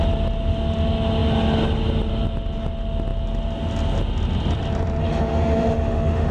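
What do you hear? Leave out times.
Steady drone of an anchor-handling vessel's engines and deck machinery, with several steady hum tones over a low rumble.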